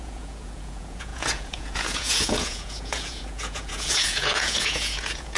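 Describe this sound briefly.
Hands handling CD album packaging.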